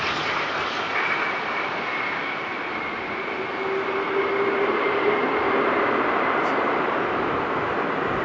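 Jet airliner landing, its engines giving a steady rushing noise with a high whine held from about a second in.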